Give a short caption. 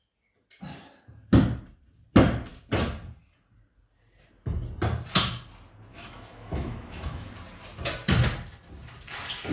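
Hard knocks and bangs as a false ceiling beam is prised off the wall with a bar.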